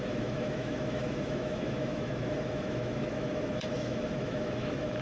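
Steady hum and hiss, with a faint steady tone running through it. A single sharp click about three and a half seconds in.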